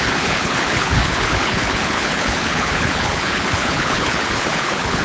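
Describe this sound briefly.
Steady, even rushing noise of open mountain air, with an unsteady low rumble beneath it, slowly growing fainter.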